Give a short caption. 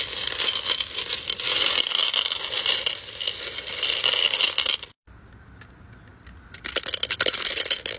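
Tumbled crystal stones, cube stones and small silver rings and charms poured by hand into a bowl full of stones, clattering and clinking. The pouring comes in several separate bursts.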